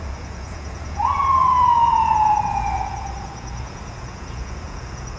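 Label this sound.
siren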